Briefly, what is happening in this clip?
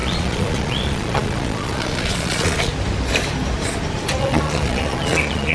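Rural outdoor ambience: birds chirping over a low steady rumble.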